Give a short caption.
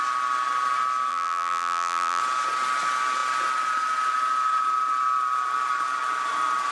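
N-scale model trains running on a layout: a steady high whine from the locomotives' small electric motors over a constant hiss of wheels on track, the pitch wavering slightly.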